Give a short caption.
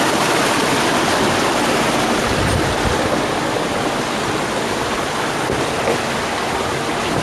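Hot-spring water rushing and gurgling along a stone-lined runoff channel.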